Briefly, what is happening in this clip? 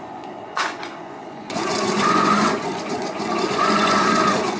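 Juki sewing machine stitching a seam through cotton fabric in starts and stops.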